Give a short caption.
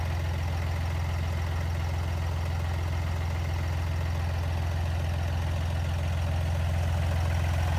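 Fendt 240S tractor's three-cylinder diesel engine idling steadily.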